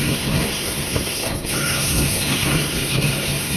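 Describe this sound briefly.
Automatic screwdriving machine with a screw feeder running in a steady cycle.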